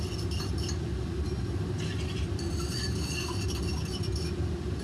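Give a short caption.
Steady hum of lab fume-hood ventilation.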